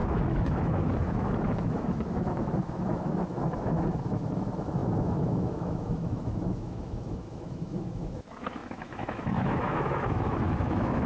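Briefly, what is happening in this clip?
Thunderstorm: steady heavy rain with rolling thunder.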